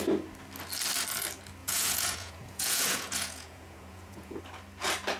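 Small plastic Lego pieces slid and shuffled by hand across a wooden tabletop, in several short, irregular bursts of scraping and clicking.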